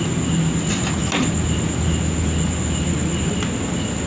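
Laptop optical drive being slid out of its bay: a single sharp click just over a second in, over a faint steady hum and a thin high whine.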